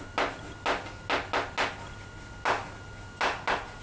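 Chalk tapping and clicking against a chalkboard while a word is written, about eight sharp, irregular taps.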